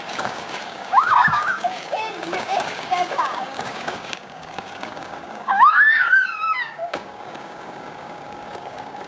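Children's high-pitched voices calling out twice, over light clicking and clatter from a plastic Hot Wheels track set being handled.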